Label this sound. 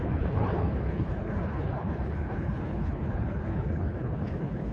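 jet engine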